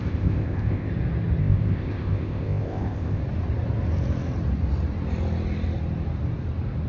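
Steady low rumble of distant road traffic, with no sudden sounds standing out.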